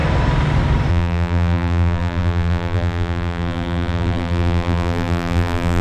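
Road traffic with a loaded goods truck passing close by, its engine running with a steady low rumble that grows a little louder near the end as the truck comes alongside.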